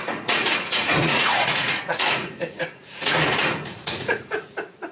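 Metal clattering, scraping and clicking as a flat-pack cabinet's back panel is worked into its metal frame and fastened with the small tool supplied in the kit. The noise comes in bunches, busiest in the first two seconds, with scattered sharp clicks after that.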